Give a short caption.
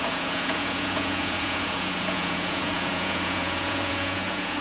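High-reach demolition excavator's diesel engine running steadily.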